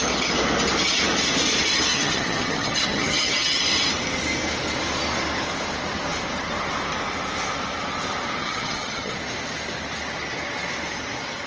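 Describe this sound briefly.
KiwiRail DL-class diesel-electric locomotive hauling a freight train of flat wagons past at speed.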